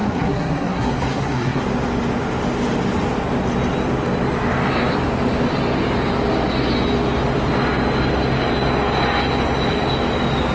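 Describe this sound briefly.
McDonnell Douglas MD-82 jetliner on final approach, its two rear-mounted Pratt & Whitney JT8D turbofans running steadily and growing louder as it nears.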